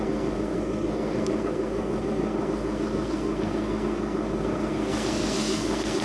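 A steady low hum runs throughout. About five seconds in there is a brief splash of water as a carp is let go from a weigh sling in the lake margin and the sling is drawn out of the water.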